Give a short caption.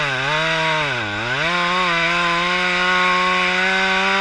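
Small two-stroke top-handle chainsaw revved to full throttle in four bursts, the third of them short, dropping back to idle between them.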